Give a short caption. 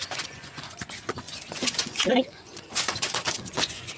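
Scattered, irregular sharp clicks and knocks from handling plastic water pipes and fittings during plumbing work.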